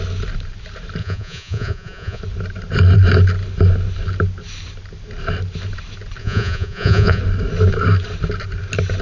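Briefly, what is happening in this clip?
Footsteps through tall dry grass, with stalks swishing and rustling against legs and the gun-mounted camera and low bumps of handling noise.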